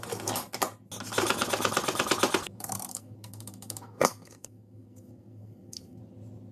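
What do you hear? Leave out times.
Close-up handling of a plastic Stuff-a-Loons machine and slime: scattered clicks, taps and squishing.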